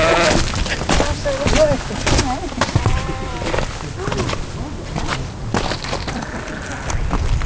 walking on path to sheep
Walking on track towards field of sheep.
ambience, farm, farm-track, field-recording, people, rural, sheep, walking